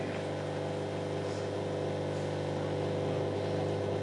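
A steady low mechanical hum, like a running motor, with many even overtones that do not change in pitch or level.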